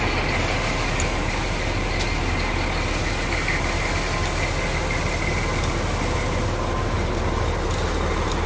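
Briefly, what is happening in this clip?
Heavy diesel fire truck engine idling steadily, a low, even rumble with a faint steady whine over it.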